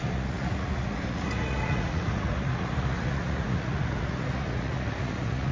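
Steady low rumble of road traffic on a city street, with a sharp click near the start and a faint, brief high tone about a second in.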